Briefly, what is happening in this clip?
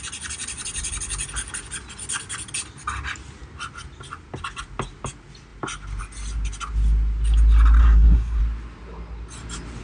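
Black Sharpie marker scratching across paper in many quick short strokes as hair is filled in with ink.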